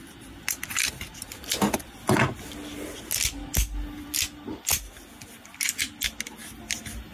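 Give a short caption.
Astra Cub .22 Short pocket pistol handled by hand.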